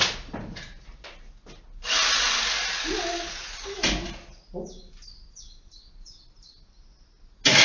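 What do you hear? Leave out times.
Handheld electric saw cutting a wooden floor board.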